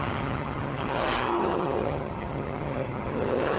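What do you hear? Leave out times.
A car engine revving.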